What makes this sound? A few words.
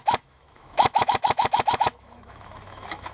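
airsoft rifle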